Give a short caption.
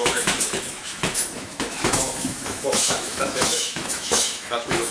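Boxing gloves landing punches in sparring: many short, sharp smacks in quick, irregular succession.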